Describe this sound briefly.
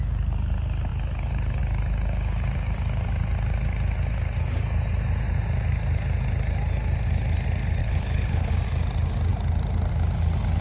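Steady low drone of an idling engine, even and unbroken, with a faint noisy hiss above it.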